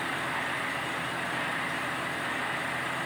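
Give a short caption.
Truck-mounted borewell drilling rig running steadily while drilling: a continuous engine drone under a steady hiss of air and water blasting out of the bore around the drill pipe.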